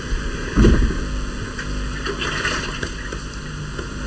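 Low steady electrical hum with faint background noise, and one short low sound about a second in.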